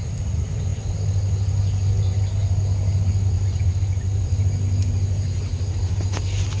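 Outdoor ambience: a faint, steady high-pitched insect drone over a steady low rumble, with a few short clicks near the end.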